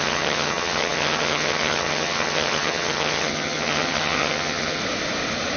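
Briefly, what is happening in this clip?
Floodwater pouring over the rim of a reservoir's bellmouth overflow spillway and down its shaft: a loud, steady rushing of water, the reservoir full and overflowing.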